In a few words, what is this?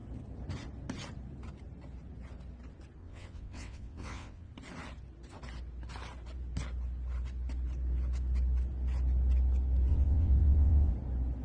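palette knife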